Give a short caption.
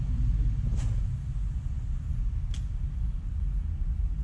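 Wind buffeting an outdoor camera microphone.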